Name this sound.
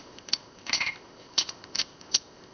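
clicks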